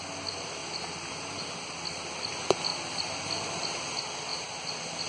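Insects chirping in a steady, even rhythm of about three high-pitched pulses a second over a quiet outdoor background, with one sharp click about two and a half seconds in.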